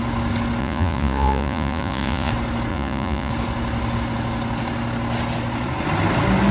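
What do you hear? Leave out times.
Mack LEU rear-loader garbage truck's engine running at a steady raised speed.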